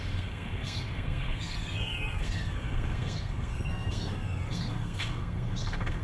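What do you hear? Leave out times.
Small birds chirping: thin, high calls that sweep downward in pitch.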